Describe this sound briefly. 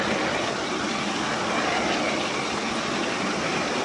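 3½-inch gauge Heilan Lassie live-steam model locomotive running along a raised track: a steady rush of steam and running noise that keeps on without a break.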